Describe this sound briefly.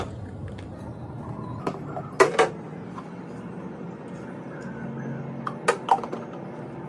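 Kitchen utensils and containers clinking and knocking as they are handled at a counter, in scattered sharp strokes.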